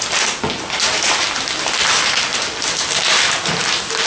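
Linen tea towel rustling and scuffing against the worktop as hands roll it tightly around a warm rolled sponge cake, in a run of irregular soft swishes.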